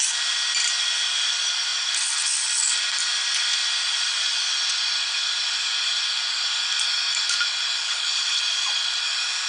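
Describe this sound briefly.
Hollowing tool cutting and scraping inside a cedar blank spinning on a wood lathe, a continuous rough rasping that swells and eases as the cut moves.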